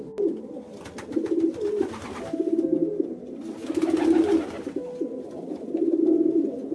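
Pied imperial pigeon cooing: a series of low, pulsing coos, repeated about once a second.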